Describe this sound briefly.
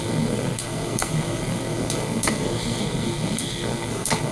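About eight sharp single clicks at uneven intervals, from the computer's mouse and keys as the user works, over a faint steady low hum.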